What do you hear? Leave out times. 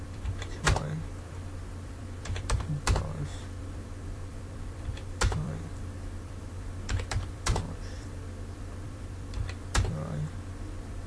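Computer keyboard keys tapped in short, irregular clusters as numbers are typed in, over a steady low hum.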